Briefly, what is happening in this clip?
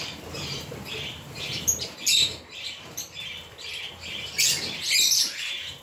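A flock of lovebirds chattering: a dense stream of overlapping shrill chirps and squeaks, with louder bursts here and there.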